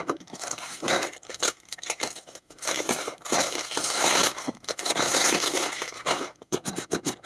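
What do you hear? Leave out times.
Shrink-wrap and plastic packaging crinkling and tearing under the hands, with scraping and clicks from handling a cardboard box. The rustling drops out abruptly to dead silence several times.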